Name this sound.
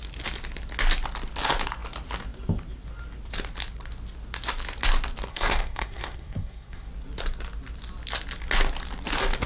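card pack wrapper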